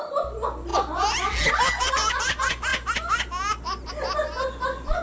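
A woman laughing hard in rapid, high-pitched bursts, with a man laughing along.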